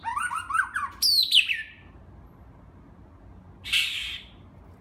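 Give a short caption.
White-rumped shama singing in bursts of varied whistled phrases.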